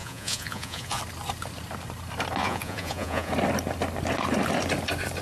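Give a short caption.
A raccoon at close range, with scattered small clicks and scuffs.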